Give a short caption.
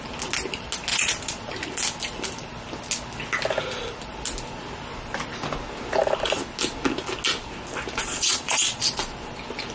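Steamed blue crab being picked apart by hand and eaten: irregular shell cracks and clicks as the meat is pulled out, with chewing and mouth smacking.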